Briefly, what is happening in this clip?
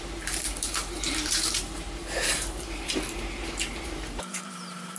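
Close-up eating sounds: wet chewing and lip smacks, with scattered short crackles and clicks as crispy roast chicken is pulled apart by hand.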